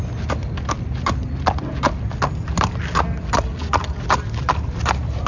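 Thoroughbred horse trotting in hand on pavement: crisp, even hoofbeats at about three a second.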